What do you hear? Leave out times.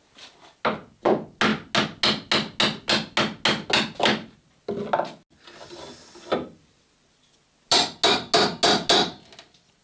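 Hand tools working a wooden boat hull loose from its building jig where glue has stuck it to the stringers.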